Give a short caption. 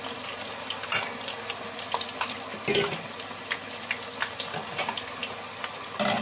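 Raw potato strips deep-frying in a pot of hot oil, a steady crackling sizzle. This is the first, lower-temperature pre-fry of homemade fries.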